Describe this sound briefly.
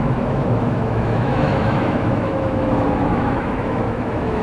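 Steady running rumble of a road vehicle in motion, heard from inside, with a faint whine that drifts slightly in pitch and a few light knocks.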